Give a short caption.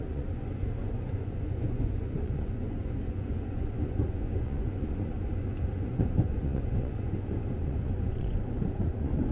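KRL Commuter Line electric train running, heard from inside the carriage.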